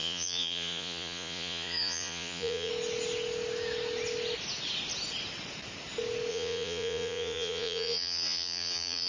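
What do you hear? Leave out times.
Birds chirping in the open.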